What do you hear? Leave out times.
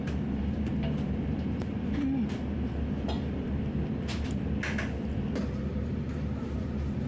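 Steady low hum of a quiet restaurant dining room, with a few light clicks and clinks of tableware.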